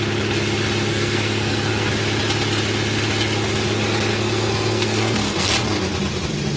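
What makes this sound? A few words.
truck engine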